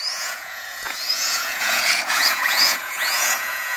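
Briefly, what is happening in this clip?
Electric 1/7-scale RC car's brushless motor whining up in short rising bursts as it accelerates again and again while being driven around, over a steady hiss.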